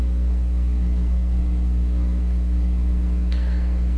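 Steady low electrical hum with its overtones, with a single faint click about three seconds in.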